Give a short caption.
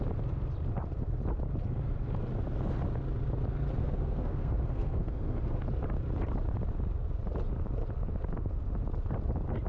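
Small automatic scooter running steadily while ridden over a bumpy dirt track, with wind rumbling on the microphone and frequent small knocks and rattles from the ride.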